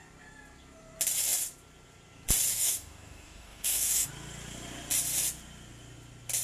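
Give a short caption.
Gasless (flux-core) MIG welder laying a string of short tack welds.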